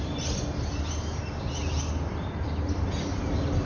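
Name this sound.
bird chicks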